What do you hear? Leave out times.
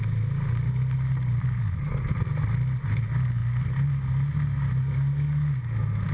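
ATV engine running under load on a muddy, snowy trail, its engine speed rising and falling as it pulls through the terrain.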